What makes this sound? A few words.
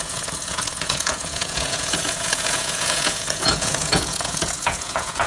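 knife chopping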